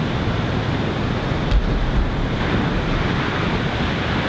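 Pacific Ocean surf breaking, a steady wash of waves, with wind buffeting the microphone in low thumps about two seconds in.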